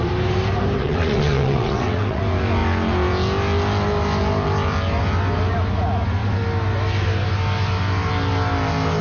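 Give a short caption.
Car engine held high in the revs through a burnout, with tyre noise under it. The engine note stays steady.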